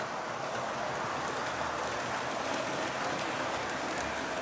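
O scale model train, an F-unit diesel locomotive pulling freight cars, running along the track: a steady rolling, whirring noise of wheels and motor, with a few faint clicks.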